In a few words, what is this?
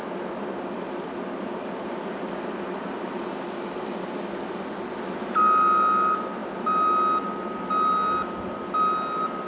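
wheel loader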